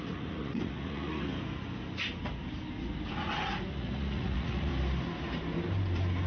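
A motor running with a steady low drone that swells about four and a half seconds in, with a single knock about half a second in.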